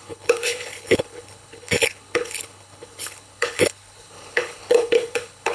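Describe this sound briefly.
A metal spoon scraping batter out of a ceramic mixing bowl into a baking tin, with scattered clinks and scrapes.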